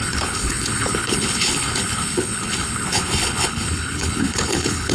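Black tea coming to the boil in a stainless-steel camping mug on a butane camping stove: faint, irregular bubbling and popping over a low steady hiss, getting busier near the end.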